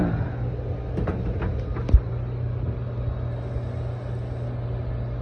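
Access panel of a Seresco dehumidifier being opened, with a few sharp clacks and knocks between a half and two seconds in, over a steady low hum of running machinery.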